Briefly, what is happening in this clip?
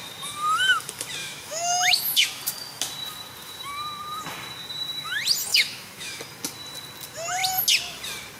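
Birds calling in forest.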